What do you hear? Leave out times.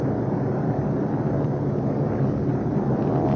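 Several propeller planes with piston engines flying over in formation: a loud, steady engine drone that starts abruptly.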